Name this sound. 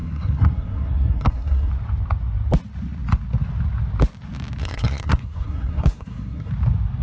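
fireworks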